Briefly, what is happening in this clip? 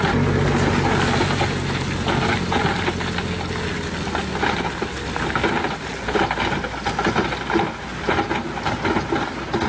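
Komatsu D20A bulldozer's diesel engine running steadily under load.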